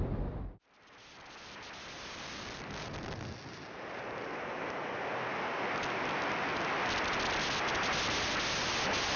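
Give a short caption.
Wind rush and propeller noise buffeting an onboard camera's microphone on an electric E-flite Air Tractor RC plane in flight.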